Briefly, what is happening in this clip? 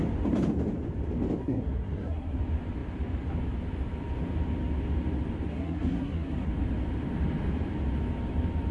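Running noise heard inside a Hankyu 6300 series 'Kyo-train' car: a steady rumble of wheels on rail with scattered clicks over the rail joints and a faint steady tone.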